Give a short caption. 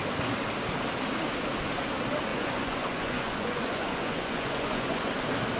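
Steady rushing of river water, a constant even wash of sound.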